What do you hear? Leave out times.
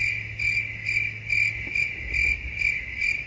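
Crickets chirping in a steady, even rhythm on one high, shrill pitch.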